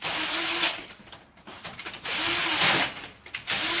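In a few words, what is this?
power driver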